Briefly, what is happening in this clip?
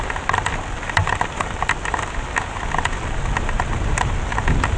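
Steady rain, with many sharp drip ticks among the patter.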